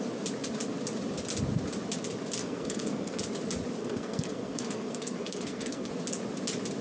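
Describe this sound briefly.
Cocker spaniel puppy scrabbling and rooting in a fleece blanket.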